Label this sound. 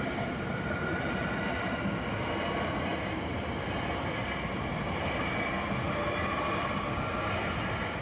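train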